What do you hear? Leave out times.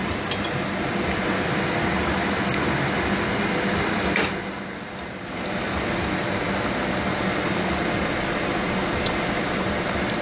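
Spoon clinking, knocking and scraping against a stainless steel pot while stirring a thick stew.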